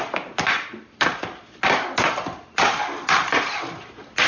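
Hockey stick blade knocking a puck across a plastic stickhandling board: a string of sharp clacks at uneven spacing, about two a second.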